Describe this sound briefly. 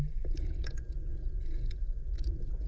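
Sea water heard through an underwater camera: a steady low rumble of moving water, with a shifting murmur and scattered faint clicks and crackles over it.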